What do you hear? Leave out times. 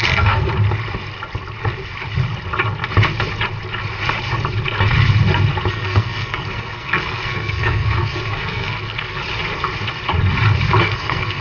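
Water splashing and rushing along the hull of a Moth sailing dinghy.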